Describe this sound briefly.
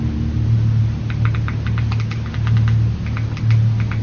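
Quick runs of small clicks from an Amazon Fire TV remote's buttons being pressed again and again to step across the on-screen keyboard.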